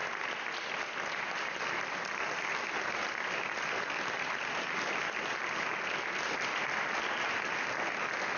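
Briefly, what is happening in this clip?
Audience applauding steadily in a hall.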